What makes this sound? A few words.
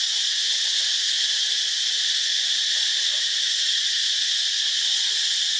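insects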